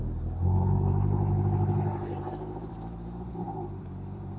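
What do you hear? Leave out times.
Mazda MX-5's four-cylinder engine through its stock exhaust, driving uphill.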